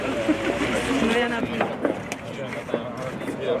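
Indistinct talk from several people in a group, with a few short clicks in the middle.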